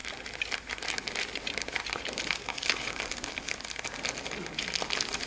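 Plastic bags of model-scenery foliage flock crinkling as the flock is shaken out, with a steady patter of small dry ticks and crackles.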